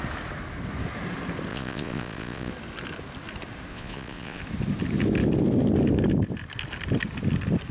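Wind buffeting the camera microphone, with a louder rumbling gust about four and a half seconds in, over scattered clicks and rattles from a child's bicycle with training wheels rolling along.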